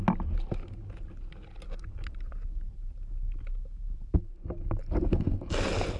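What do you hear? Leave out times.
Muffled underwater sound picked up by a submerged camera: a low steady rumble of moving water with scattered sharp clicks.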